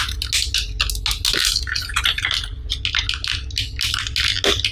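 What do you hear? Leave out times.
Clear plastic blister pack crinkling and crackling as it is worked open by hand, in an irregular string of sharp clicks and crackles.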